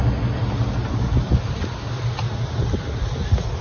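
Outdoor street ambience: a steady low rumble of wind on the microphone, with traffic noise.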